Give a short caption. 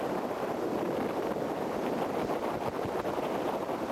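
Motorboat running steadily under way, its engine drone mixed with wind noise on the microphone.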